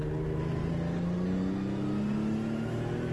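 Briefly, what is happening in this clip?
The Porsche 914/6's 2.7-litre air-cooled flat-six, heard from inside the cabin.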